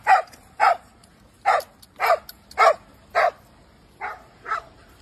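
A dog barking in play: about nine short, sharp barks, roughly two a second, the last two fainter.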